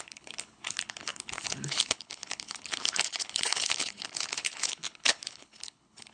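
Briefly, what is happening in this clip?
A Buddyfight trading-card booster pack's foil wrapper being torn open and crinkled by hand: a dense run of crackles and rips.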